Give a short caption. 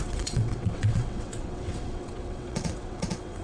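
Typing on a computer keyboard.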